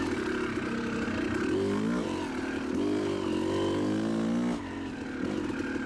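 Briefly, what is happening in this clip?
Yamaha YZ250 single-cylinder two-stroke dirt bike engine being ridden, revving up and down over and over as the throttle is worked.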